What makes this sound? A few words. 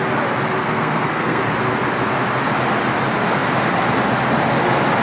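ambient noise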